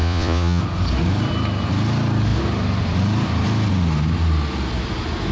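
Off-road 4x4's engine revving up and dropping back several times, its pitch rising and falling unevenly under changing throttle.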